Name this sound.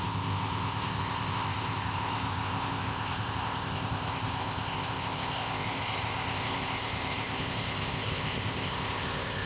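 diesel locomotive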